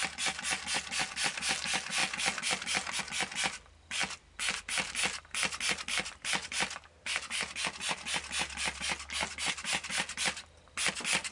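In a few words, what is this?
spray bottle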